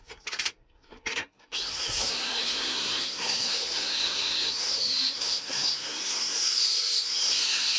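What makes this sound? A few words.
power tool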